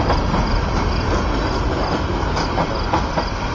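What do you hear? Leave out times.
Freight train of loaded sand gondola cars rolling past close by: a steady, loud rumble of steel wheels on rail, with clicking over the rail joints and some thin wheel squeal.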